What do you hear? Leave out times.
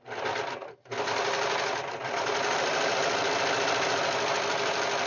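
Brother Lock serger (overlocker) stitching and trimming the raw edge of a fabric strip: two short bursts.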